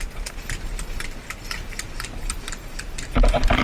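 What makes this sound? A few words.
horse hooves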